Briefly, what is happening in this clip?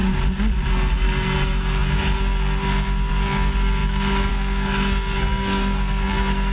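Shifter kart's 125cc two-stroke engine running hard at high revs, heard close up from the kart itself.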